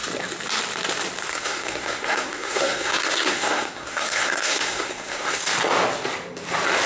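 Plastic bubble-wrap packaging crinkling and rustling as it is handled and pulled off a product, with a louder crackle near the end.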